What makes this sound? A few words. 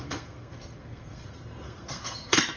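dishes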